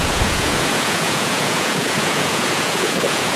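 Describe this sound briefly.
Langfoss waterfall rushing close by: a steady, even wash of falling water.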